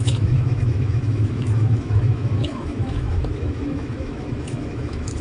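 Close-up chewing of a mouthful of stir-fried noodles, with a few short wet mouth clicks and smacks. A steady low hum runs underneath.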